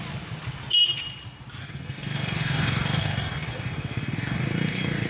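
A motor vehicle engine running with a low, steady throb, a short high-pitched horn toot about a second in, then the engine noise growing louder and staying up.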